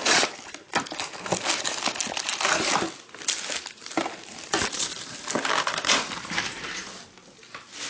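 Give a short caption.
Plastic shrink wrap crinkling and tearing in a long run of uneven strokes as sealed trading-card boxes are unwrapped by hand.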